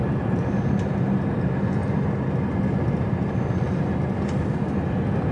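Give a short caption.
Steady drone of a heavy goods truck's diesel engine and tyre and road noise, heard from inside the cab while cruising along an open road.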